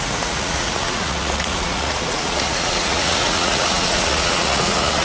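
Steady city street traffic at a busy intersection: a dense wash of car and taxi engines and tyres, with a low engine hum from a vehicle passing close about one and a half seconds in.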